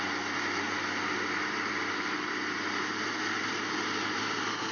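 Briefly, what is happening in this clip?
Heavy diesel engine of earthmoving machinery running steadily.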